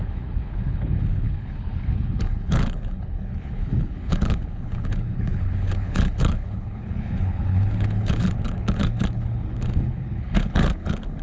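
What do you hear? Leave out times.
Bicycle rolling over a brick-paved street, mostly a steady low rumble of tyres and wind on the handlebar-mounted microphone.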